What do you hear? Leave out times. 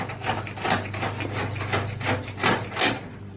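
Screwdriver undoing the motherboard screws in a steel PC case: irregular light metallic clicks and ticks, a few sharper ones, over a steady low hum.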